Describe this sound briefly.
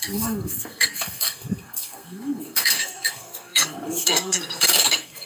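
Metal spoons and forks clinking and scraping on ceramic plates and bowls as people eat, in irregular clicks throughout. A few short vocal sounds come in between.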